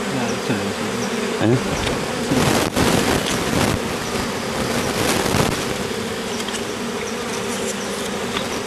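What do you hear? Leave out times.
Steady buzzing hum of a large colony of Asian honeybees (Apis cerana) swarming over a coconut tree trunk, the colony almost entirely out of its nest.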